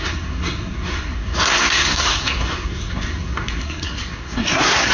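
Kettle-style potato chips being crunched while being eaten, with the chip bag rustling: two short bursts of crunching, about one and a half seconds in and again near the end, with small crackles between.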